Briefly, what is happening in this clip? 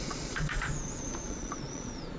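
Computer keyboard typing in short bursts of keystrokes separated by pauses.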